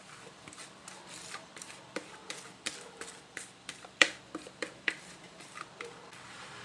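Sponge cake batter being poured from a bowl into an aluminium baking pan, with light irregular clicks and taps, about two or three a second, and one sharper tap about four seconds in.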